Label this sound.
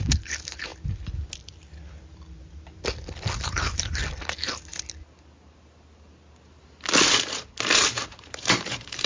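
slime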